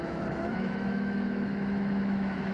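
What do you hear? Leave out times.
Doosan 4.5-ton forklift's engine running under way, a steady hum heard from inside the cab.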